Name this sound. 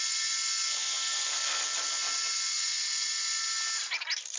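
power tools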